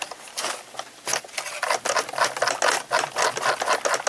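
Light, irregular clicking and tapping of small metal parts: a screwdriver tip and fingers working grease into the gears of a steel gearbox in an RC tank.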